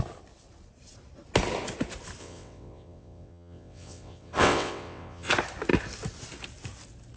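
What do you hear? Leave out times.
Splitting axe chopping rounds of wood on a chopping block.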